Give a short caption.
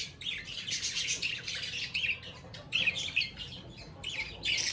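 A flock of budgerigars chattering and chirping continuously in an aviary, with a few brief lulls.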